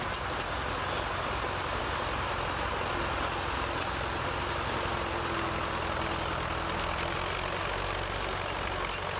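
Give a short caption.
Fordson County crawler bulldozer's engine running steadily as the machine pushes soil with its blade.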